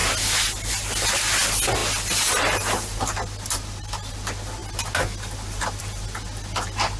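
Handling noise from an opened 2.5-inch laptop hard drive and its cables being moved by hand: scattered light clicks and rubs, with one sharper click about five seconds in, over a faint low steady hum.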